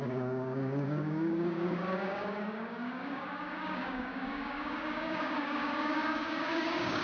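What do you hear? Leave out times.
An LMP2 prototype's Gibson V8 engine running at speed on track.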